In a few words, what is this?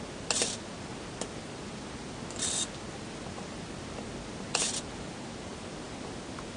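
model signal mechanism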